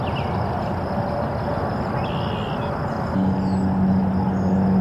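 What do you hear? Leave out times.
A frog croaking in a slow series of about eight low calls, evenly spaced.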